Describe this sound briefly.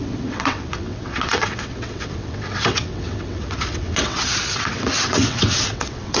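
Paper and cardstock being handled.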